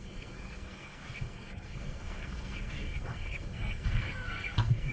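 Birds calling at the water's edge: a run of short, repeated high calls, several a second, growing louder toward the end, over a low rumble.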